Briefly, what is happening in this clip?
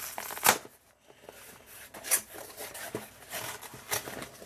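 Cardboard shipping box being opened by hand: packing tape tearing and cardboard flaps rustling, crackling and scraping.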